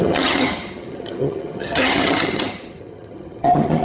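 Cordless power driver running in two short bursts, backing out the spring-and-ball detent bolt of a utility-vehicle transmission's shift cog. A few sharp clicks follow near the end.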